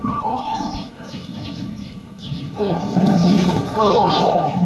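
Small dog whimpering and whining faintly in high, drawn-out tones, once briefly in the first second and then longer from about three seconds in. It is a fearful whimper, which the trainer reads as the small dog being scared of being crushed or hurt by the much bigger, over-excited dog.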